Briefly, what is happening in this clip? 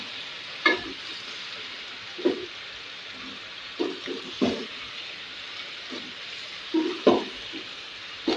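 A wooden spatula stirring potato chunks in thick masala gravy in a pot, knocking and scraping against the pot at irregular intervals over a steady sizzle of the cooking masala.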